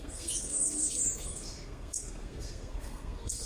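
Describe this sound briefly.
Young blue-black grassquits chirping, a run of short high calls.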